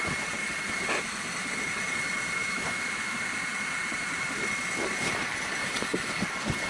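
Ortur Laser Master 3 diode laser engraver running as it burns a logo into end-grain wood: a steady hiss with a constant high-pitched whine and a few faint light ticks.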